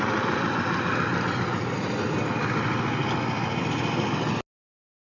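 An engine running steadily at idle, cutting off abruptly about four and a half seconds in.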